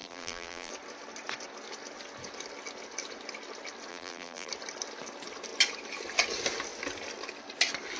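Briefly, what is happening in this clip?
Kitchen cooking noise: a steady hiss and bubble from the mutton curry cooking in its pot, with scattered clinks and knocks of a utensil against the pot, busiest in two stretches, before and after a momentary break in the sound.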